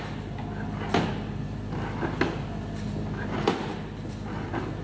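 Hydraulic sheep scanning crate working under foot-pedal control: a steady hum from its power unit, with sharp metal clanks of the steel frame and panels about every second and a bit.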